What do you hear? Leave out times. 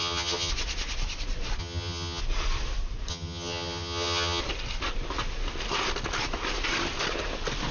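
Rustling and handling noises.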